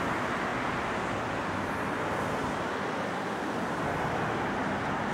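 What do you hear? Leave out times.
Steady, even noise with no distinct events, holding the same level throughout.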